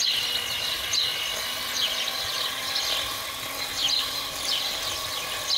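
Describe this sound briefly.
Birds chirping continuously.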